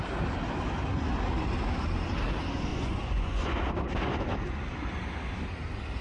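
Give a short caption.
Wind buffeting the microphone over a steady low outdoor rumble.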